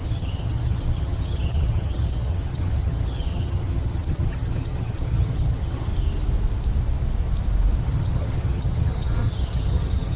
palmyra Cove July 5 2021 4
Recorded with a phone and edited with Adobe Audition.
Palmyra Cove Nature Preserve, Palmyra, NJ, USA
July 2021
birds, field-recording, nature, ambiance, forest, insects, summer